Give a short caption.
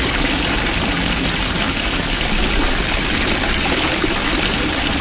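Fountain water splashing and trickling steadily into a pool.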